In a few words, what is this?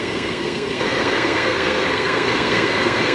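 locomotive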